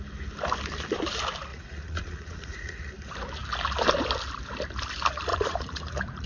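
Irregular small water splashes and trickling at the lake surface from a hooked largemouth bass thrashing and jumping as it is reeled in.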